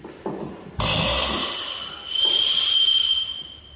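Old hit-and-miss engine being rolled over by hand on its flywheel: a sudden sharp pop about a second in, then a whooshing puff with a high ringing tone that holds for about a second and a half.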